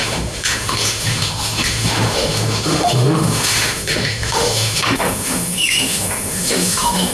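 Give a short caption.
Rats swimming and splashing in a shallow plastic pool of water, stirring the floating plastic balls.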